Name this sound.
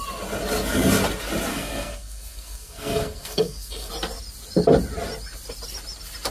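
handling noise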